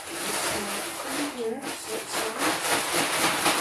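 Plastic potting-soil bag crinkling and rustling as it is handled and shaken out over a pot, with the last of the soil dropping out. The rustling grows louder toward the end.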